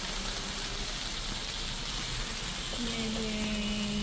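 Beef short ribs sizzling on a tabletop grill pan, a steady frying hiss. About three seconds in, a voice in the background holds a long note over it.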